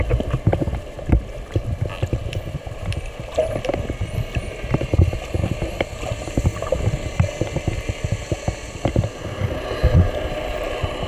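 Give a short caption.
Underwater sound picked up by a snorkeler's camera just below the surface: muffled water sloshing with frequent short, low thumps and knocks, and a few faint, short high chirps.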